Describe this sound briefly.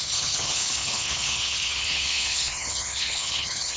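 Aerosol can of rubberized undercoating spraying in two long, steady hisses.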